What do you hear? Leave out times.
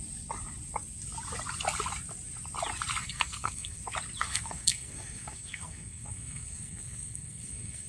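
Chickens clucking faintly.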